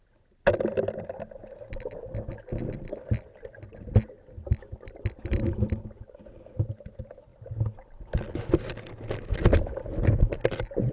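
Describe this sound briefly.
Muffled underwater knocks, clatter and water movement as a speared fish is handled on the spear shaft and its line.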